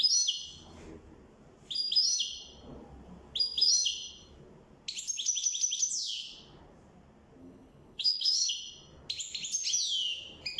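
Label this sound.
goldfinch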